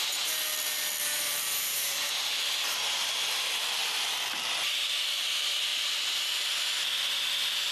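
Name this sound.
angle grinder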